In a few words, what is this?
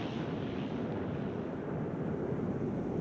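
thunder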